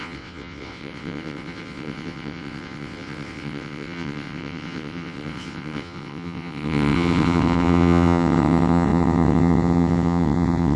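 Honda 5 hp four-stroke outboard motor pull-started, catching at once and running at idle with a fast, even putter. About six and a half seconds in it is throttled up and runs louder, rising in pitch as the boat gets under way.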